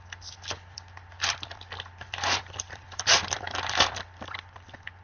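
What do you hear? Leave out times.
Shiny foil wrapper of a football trading-card pack being torn open and crinkled by gloved hands.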